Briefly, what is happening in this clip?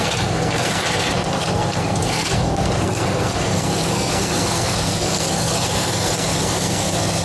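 Hot steak sizzling in an aluminium foil wrap, a steady hiss, with the foil crinkling and metal tongs clicking now and then as the steak is handled.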